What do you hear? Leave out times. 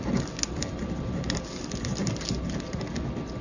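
Permanent marker writing on a paper sheet: faint, irregular scratches and small taps of the pen, with light paper rustling.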